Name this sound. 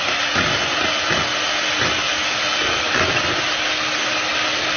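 hand mixer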